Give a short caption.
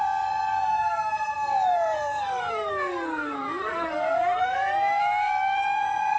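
Several Japanese fire and rescue trucks' sirens wailing together out of step.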